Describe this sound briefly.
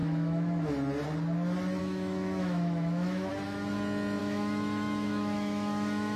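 A 1293 cc A-series Mini racing engine on twin H4 carburettors runs on an engine dyno, heard through the test cell's glass.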